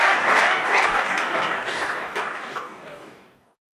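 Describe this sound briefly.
Audience applauding.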